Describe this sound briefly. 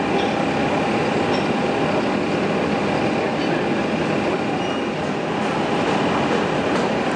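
Bell-bronze melting furnace and its air blower running: a steady rushing noise with a faint steady whine.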